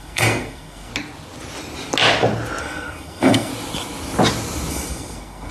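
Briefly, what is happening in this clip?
Metal clicks, clinks and knocks of hand work on a prop shaft universal joint held in a steel bench vise, as a circlip is tried in the bearing cup groove with circlip pliers.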